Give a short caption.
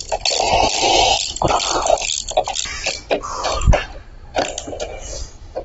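Light handling noise of small metal hardware: scattered clicks, scrapes and crunchy rustles as fuel rail bolts and parts are picked up and fitted.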